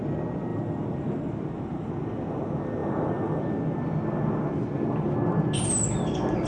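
A steady low rumble; about five and a half seconds in, a common starling starts squawking and giving sharp falling whistles, which become the loudest sound.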